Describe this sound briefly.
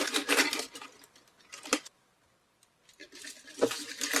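Thin 3D-printed PLA ear savers clattering against each other and the plastic food dehydrator tray as a handful is dropped in and spread out by hand. There are two spells of light rattling with a few sharp clicks, and a short pause between them.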